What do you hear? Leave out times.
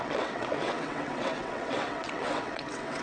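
Thin, crisp potato chips crunching as they are bitten and chewed close to the microphone: a quick, irregular run of sharp crackling crunches.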